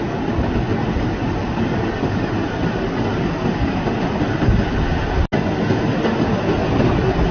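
Steady low rumbling din of a factory floor, a continuous machinery-like noise without any clear tone or rhythm. It cuts out for an instant about five seconds in, then carries on as before.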